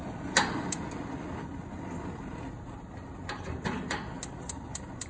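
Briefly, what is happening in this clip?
Sharp, irregular clicks from a Weber Genesis II LX gas grill's ignition and burner control knobs as the burners are lit, about ten in all, over a steady low rumble.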